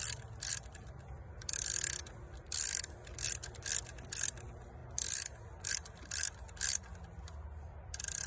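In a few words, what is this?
ratchet wrench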